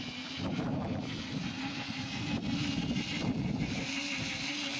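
Power Wheels ride-on toy car's battery-powered electric drive motors and plastic gearboxes running steadily with a constant drone as it drives through snow.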